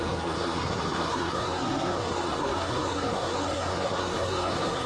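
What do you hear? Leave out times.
Off-road vehicle's engine running at low trail speed over a steady wash of noise.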